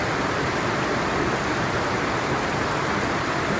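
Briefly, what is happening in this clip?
Steady rushing of a shallow stream running over stones.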